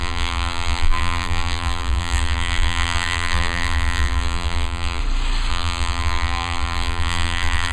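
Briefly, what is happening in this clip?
Plastic wheels of a Trackmaster push-along Rebecca toy engine rattling and clicking as it is pushed by hand along plastic Trackmaster track.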